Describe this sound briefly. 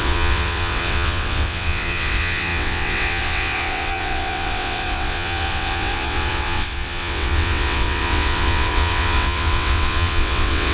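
Rental go-kart's Honda engine heard from on board the kart, its pitch rising and falling again and again as the kart accelerates and eases off through the corners, over a steady low rumble.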